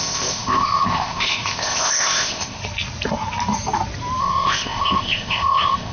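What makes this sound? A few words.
animal calls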